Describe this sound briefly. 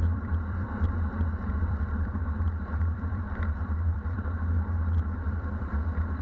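Strong headwind buffeting the microphone of a bike-mounted action camera while riding, a steady loud low rumble mixed with road noise.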